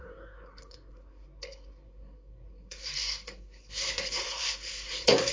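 A metal spoon stirring and scraping in a plastic tub of wet, agar-thickened cat-food mixture, in scrappy bursts from about two and a half seconds in, with a louder knock near the end.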